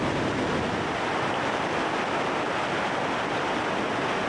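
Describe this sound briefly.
Steady rushing of a river, a dense, even hiss of flowing water.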